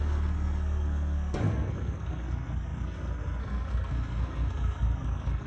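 Small goods truck's engine idling with a steady low rumble; a single sharp sound cuts in about a second in, after which the low rumble turns uneven and pulsing.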